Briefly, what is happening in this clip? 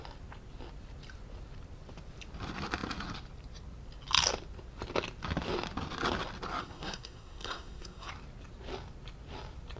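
Lay's potato chips being bitten and chewed close to the microphone: a steady run of small crisp crunches.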